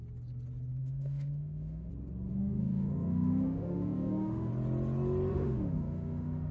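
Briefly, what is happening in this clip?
A Jeep's 5.7 HEMI V8 revving up under acceleration in a held low gear, its pitch climbing steadily toward about 4,000 rpm and getting louder.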